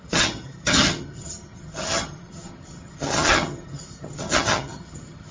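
Screw-on metal foot of a Bond Stove fire pit being turned by hand on the fire pit's metal body, a series of irregular rasping scrapes as it is tightened.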